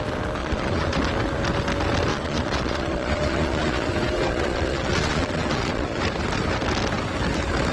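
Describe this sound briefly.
Heavy wind buffeting on the microphone of a motorcycle at highway speed, over the faint, steady note of a Bajaj Pulsar RS200's single-cylinder engine, which climbs slowly in pitch.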